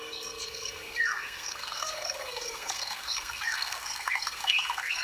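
Many wild birds calling over one another, with a short high chirp repeated about twice a second and a long falling note about a second in.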